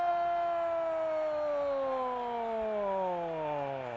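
A TV football commentator's long drawn-out "gol" shout for a goal: one held note that slides slowly down in pitch and trails off at the end.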